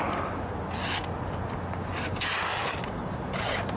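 Thin CPM 10V hunter knife slicing through phonebook paper, testing the freshly sharpened edge: a few short scratchy swishes with paper rustling between them. The longest slice comes about two and a half seconds in.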